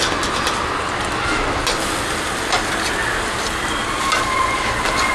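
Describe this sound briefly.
Köfte-topped bread halves sizzling steadily on a hot cast-iron grill grate, with sharp clicks of metal tongs on the grate, about half a dozen, as the breads are flipped over.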